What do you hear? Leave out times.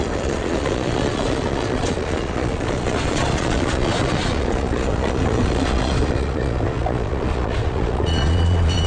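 Passenger cars and a caboose rolling past with wheel-on-rail clatter. After a cut.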